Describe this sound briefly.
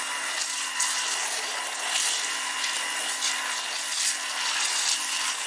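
High-pressure 5-axis CNC waterjet cutting a slab: a steady hiss of the jet through the material, with faint steady whining tones.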